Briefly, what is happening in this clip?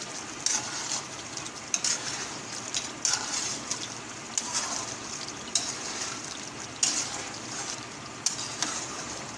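A metal spatula stirring and scraping chicken korma with potatoes in an aluminium pot, with scattered clinks against the pot's side over a steady sizzle of the simmering gravy.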